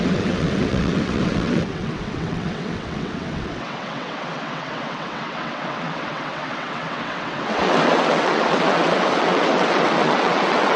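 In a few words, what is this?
stream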